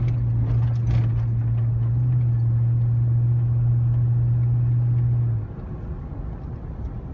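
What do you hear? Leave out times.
The 5.3L LM7 V8 of a 1999 Chevy Silverado through a Cherry Bomb Salute straight-through muffler.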